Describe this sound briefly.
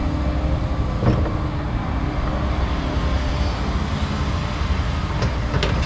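Cat 335 and Volvo crawler excavators working topsoil: a steady low diesel rumble from their engines, with a few sharp knocks from the digging.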